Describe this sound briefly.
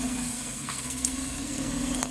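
Caterpillar D6R XL crawler bulldozer working, its diesel engine running under changing load.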